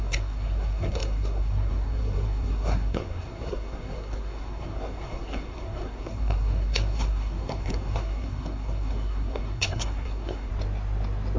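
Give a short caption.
Close-miked chewing and crunching of crispy fried wonton dipped in chili sauce, with many sharp wet mouth clicks.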